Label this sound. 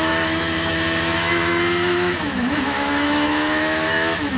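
race car engine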